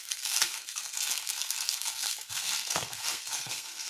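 Plastic bubble-wrap packaging crinkling and crackling steadily as it is handled inside a cardboard box.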